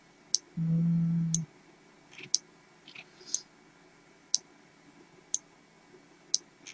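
5 V relay module driven by an Arduino, clicking once a second as it switches on and off, with a few fainter clicks in between and a brief low hum about half a second in.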